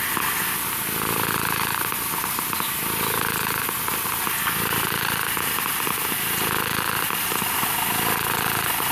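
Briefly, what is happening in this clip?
Domestic cat purring faintly while being stroked.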